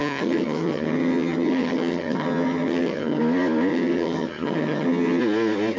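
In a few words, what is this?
motorcycle engine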